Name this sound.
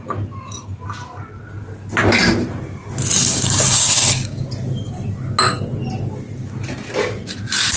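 pouring grains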